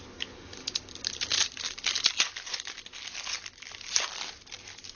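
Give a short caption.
Foil trading-card pack wrapper crinkling and crackling as it is handled.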